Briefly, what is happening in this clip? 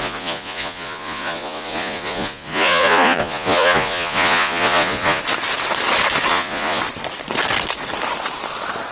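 Tent fabric rustling and crinkling as a vent flap in the tent wall is pulled open and adjusted by hand, with several louder rips and sweeps.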